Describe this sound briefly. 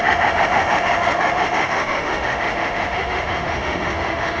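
Miniature model train running on its track: a steady mechanical hum with a fast, even clatter.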